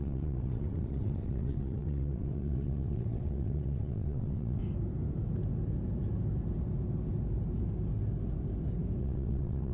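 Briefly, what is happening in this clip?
Steady low rumble of an airliner cabin, the constant engine and airflow noise heard from a passenger seat, with a few faint clicks.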